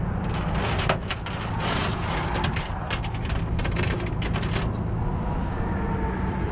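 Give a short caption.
Tow truck engine idling steadily, with metal tie-down chains clinking and rattling against the steel rollback bed as a car is chained down.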